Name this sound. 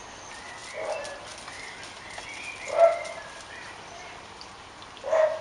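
cat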